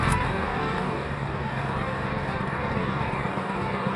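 Homemade 424cc inline-twin engine, made of two Predator 212 single-cylinder engines coupled together, running at a steady speed.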